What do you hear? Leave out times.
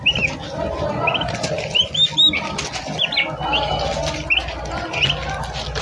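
Turkey poults peeping over and over in short, high calls, with scattered clicks and rustles as they peck at soil and seedlings.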